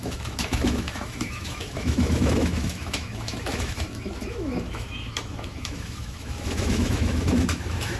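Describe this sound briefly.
Pigeons cooing, low repeated coos throughout.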